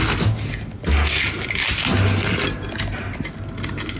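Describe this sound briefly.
Crisp baked puff pastry squares crackling and flaking as a knife cuts them in half, in irregular bursts.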